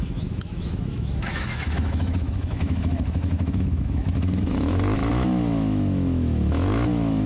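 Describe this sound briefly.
Motorcycle with a changed exhaust running.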